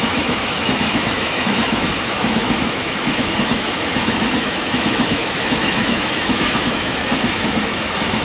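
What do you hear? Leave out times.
Double-stack container freight wagons rolling past close by, their wheels running with a steady rumble and a regular clickety-clack over the rail joints.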